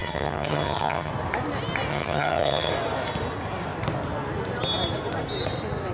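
Echoing din of a multi-court indoor volleyball hall: players' voices calling out and cheering, sharp smacks of balls being hit and bouncing on the hard floor, and a few short high-pitched tones.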